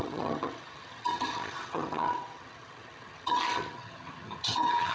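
A spatula scraping through chicken in a wok and knocking against the pan. There are about six sharp clanks, each ringing briefly.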